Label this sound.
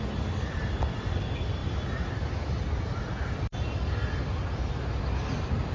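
ambience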